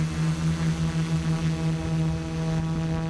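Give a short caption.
Multirotor drone's electric motors and propellers droning, picked up by its onboard camera with wind noise over the microphone.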